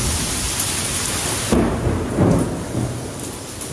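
Typhoon wind and heavy rain, a steady roar of wind-driven rain, with two loud low gusts a little past halfway.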